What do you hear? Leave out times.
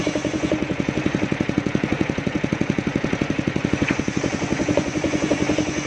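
Table-mounted circular saw ripping waru (sea hibiscus) wood planks, its drive engine running steadily.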